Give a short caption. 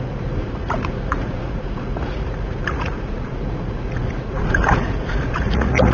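Hands sloshing and splashing in muddy water at the bottom of a small dug hole while groping for fish.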